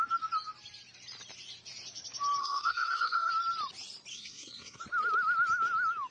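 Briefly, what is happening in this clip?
Racing pigeons in wire-mesh loft cages cooing and flapping their wings, with rustling and clicks from the cages.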